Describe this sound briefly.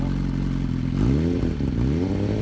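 2017 Suzuki GSX-R1000's inline-four engine breathing through a de-catted, de-valved 60 mm link pipe and race end can.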